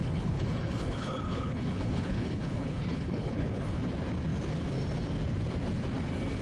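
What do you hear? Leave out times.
Long freight train of high-sided box wagons rolling steadily past: a loud, continuous rumble of wheels on rail. Short high wheel squeals come and go throughout, with light clicks over the rail joints.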